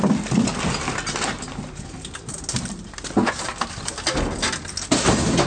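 Scrap iron and old metal items clattering and knocking as they are picked off a junk pile and loaded into a van, irregular clanks with a few duller thuds.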